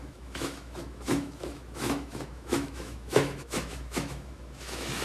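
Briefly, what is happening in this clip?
Hands pressing and squishing slime, a dense, uneven run of crackling and popping.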